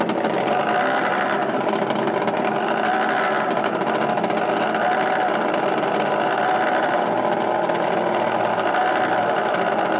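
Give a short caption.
Several small engines on a hand-built eight-engine helicopter running together at idle.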